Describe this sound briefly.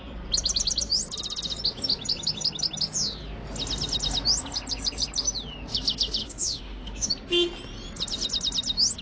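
Caged European goldfinch singing: long runs of rapid, high-pitched twittering and trilled notes, broken by short pauses.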